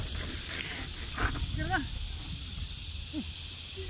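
Outdoor ambience of wind rumbling on the microphone under a steady high hiss, with two short rising-and-falling calls, one about two seconds in and one near the end.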